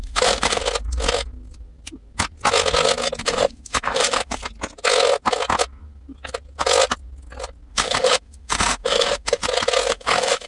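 Plastic pens and markers rattling and clacking as they are rummaged out of a fabric pouch and dropped into clear plastic bins, in a dozen or so short bursts.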